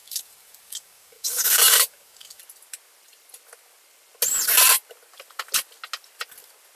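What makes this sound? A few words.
cordless drill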